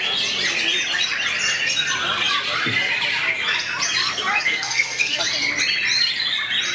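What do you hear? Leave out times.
Caged white-rumped shamas (murai batu) singing: a loud, dense, unbroken mix of overlapping whistles, trills and chattering calls, with human voices mixed in.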